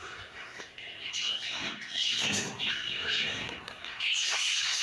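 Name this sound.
budgerigar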